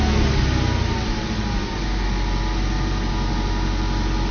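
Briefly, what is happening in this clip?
Ford Mustang 2.3 EcoBoost turbocharged four-cylinder falling back from a rev.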